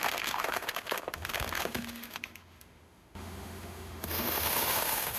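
Car tyre crushing a clear plastic egg carton: the plastic cracks and snaps in a dense run of sharp cracks for about two seconds. About four seconds in, the tyre rolls onto a block of dry instant noodles, which crunch with a steady crackling rustle for about a second.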